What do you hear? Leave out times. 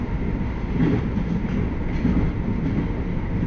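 Electric commuter train running along the track, heard from inside the front car: a steady rumble of wheels on rails with a few faint rail-joint clacks and a faint steady whine.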